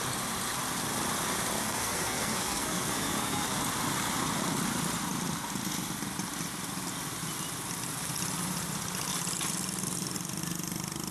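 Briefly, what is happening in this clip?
Diesel locomotive engine idling with a steady low hum, joined by a small motorcycle engine passing.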